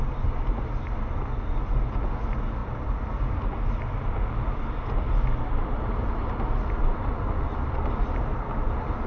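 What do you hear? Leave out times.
Steady road and tyre noise of a car cruising on a wet highway, heard from inside the cabin, with a low rumble and no distinct events.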